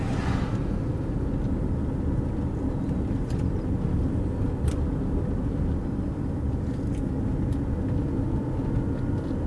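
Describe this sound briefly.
Steady road noise of a car driving, heard from inside the cabin: a constant low rumble of engine and tyres, with a few faint clicks.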